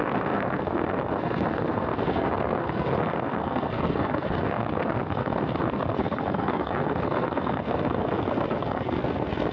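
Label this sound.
wind noise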